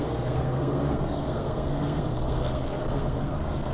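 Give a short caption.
Mercedes-Benz Citaro city bus's rear-mounted diesel engine idling steadily while the bus stands at a stop.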